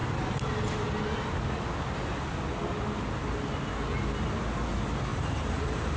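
Steady outdoor street ambience: a low, even rumble of traffic, with one sharp click about half a second in.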